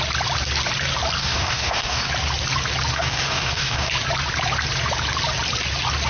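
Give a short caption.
Tiered stone courtyard fountain running, water trickling and splashing steadily into its basin, over a steady low rumble.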